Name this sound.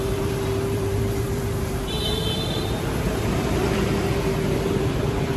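traffic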